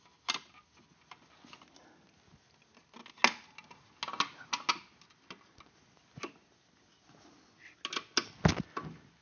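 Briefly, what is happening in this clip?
Scattered sharp clicks and light metal clinks of small fasteners and hand tools as a fender is fitted to a motorcycle's front fork.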